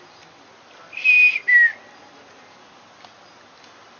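Two short, loud, high-pitched whistles about a second in, the second shorter and falling in pitch.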